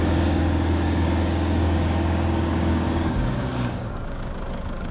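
Four-wheel drive's engine held at high revs while its wheels spin in soft sand, with the hiss of sand spraying off the tyre: the vehicle is bogging down on a sand hill with its tyres still at road pressure. The revs drop about three and a half seconds in.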